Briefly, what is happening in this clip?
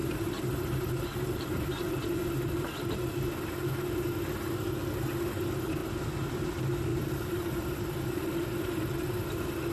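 Voron V2.4 3D printer running a high-speed print: a steady mechanical hum and whine from its stepper motors as the toolhead moves, with cooling fans whirring.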